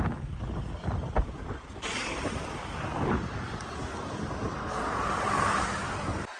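Wind buffeting the microphone of a phone held out of a moving car's sunroof, over the car's low road rumble. The rush turns brighter about two seconds in, and the rumble cuts off suddenly just before the end.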